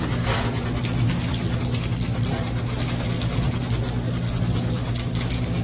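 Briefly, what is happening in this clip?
Coarse 16-mesh black pepper shaken from a large shaker jar, the grains pattering onto raw pork spare ribs on a cutting board, over a steady low hum.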